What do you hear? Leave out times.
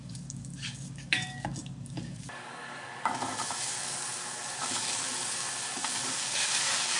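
A few light clicks of a utensil against a glass bowl.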